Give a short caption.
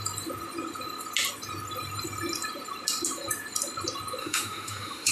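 Egg-battered pieces of jenang frying in hot oil in a wok.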